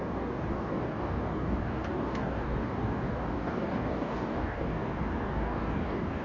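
RC4WD Riinox rock crawler with twin motor-on-axle Novak Fifty Five electric motors crawling slowly over boulders: a steady low rush of drive noise at an even level, with a few faint clicks of the tyres and chassis on rock.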